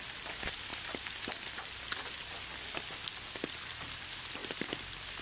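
Steady rain falling, an even hiss with the scattered patter of individual drops and a low steady rumble underneath.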